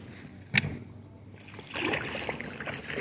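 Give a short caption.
Gear being handled aboard a small inflatable fishing boat: scattered sharp clicks and knocks, with short bursts of rustling as the landing net is brought out.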